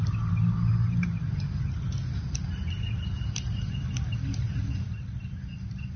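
A steady high insect drone over a low rumble, with a few faint sharp clicks about halfway through.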